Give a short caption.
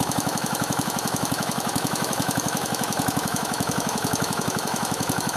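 Z170F single-cylinder air-cooled Chinese diesel engine running steadily with a rapid, even knock of its firing strokes, its fuel-injection plunger and nozzle freshly reset.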